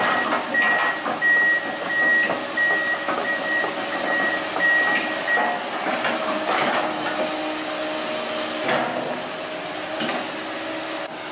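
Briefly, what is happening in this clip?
Komatsu PC160LC hydraulic excavator running, its steel bucket repeatedly scraping and knocking through soil as it backfills a trench.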